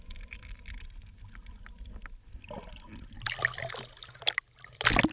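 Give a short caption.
Water sloshing and gurgling around a camera underwater, as a night spearfisher swims, with a low rumble and many small clicks.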